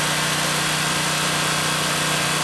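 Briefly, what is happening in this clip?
Generac 4000EXL portable generator engine running steadily on natural gas fed into its carburetor.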